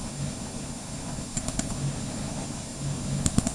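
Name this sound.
computer mouse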